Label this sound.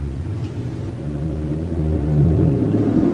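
truck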